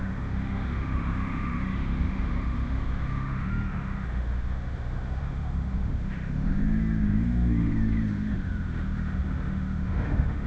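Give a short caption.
Motor vehicles driving past and accelerating over a steady low rumble.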